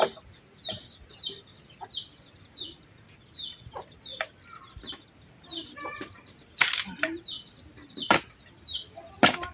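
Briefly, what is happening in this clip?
Axe chopping firewood.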